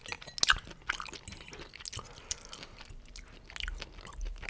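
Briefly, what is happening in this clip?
Close-miked chewing of squid ink pasta with shrimp, full of wet mouth clicks and smacks, with metal fork and spoon working through the pasta on the plate.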